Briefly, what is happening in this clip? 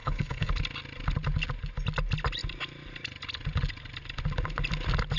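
Dirt bike engine revving up and down as it is ridden over a motocross track, heard from a helmet-mounted camera, with many sharp knocks and rumbling through it.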